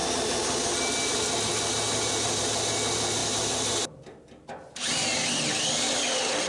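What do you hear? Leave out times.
A power tool working sheet metal, run in bursts.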